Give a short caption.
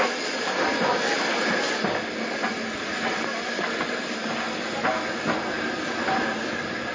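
GNR N2 class 0-6-2T steam tank locomotive moving slowly off, hissing steam, with scattered clanks and clicks from its wheels and motion on the track. The sound fades gradually as it draws away.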